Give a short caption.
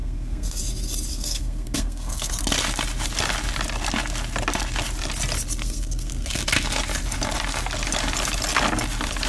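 Gym chalk blocks and dyed chalk pieces being crushed and crumbled by hand: a continuous run of crunching and crumbling, full of sharp cracks.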